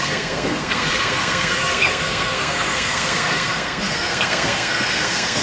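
Hand-cranked Durston jeweller's rolling mill being turned, its gears and steel rollers grinding steadily as metal stock is squeezed through, with a few small clicks.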